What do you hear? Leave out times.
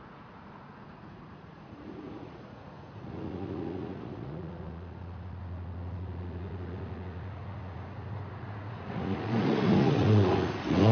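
Toyota Sequoia V8 with a Flowmaster 40 Series muffler and the resonator deleted, giving a low exhaust growl.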